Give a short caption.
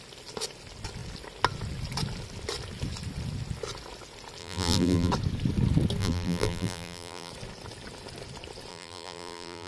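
Soup boiling hard in an aluminium stock pot, a steady bubbling, with a metal ladle stirring and clinking against the pot many times.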